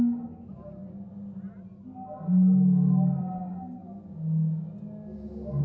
Zadar, Sea Organ
recorded manually inside the organ during a calm sea. WLD